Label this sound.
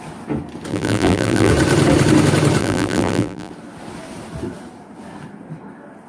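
sewing machine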